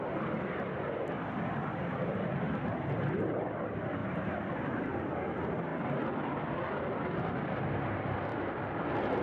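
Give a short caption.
RAF Eurofighter Typhoon's twin Eurojet EJ200 turbofans giving a loud, steady jet roar as the fighter manoeuvres in its display, the pitch of the noise shifting slowly up and down.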